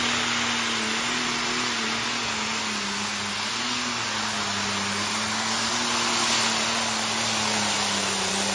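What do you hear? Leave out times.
Turbocharged diesel pulling-tractor engine run at full throttle under heavy load as it drags the sled, its pitch wavering.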